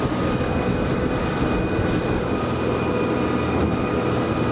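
Fishing boat under way at speed: a steady engine drone with a thin held whine over the rush of the hull through the water.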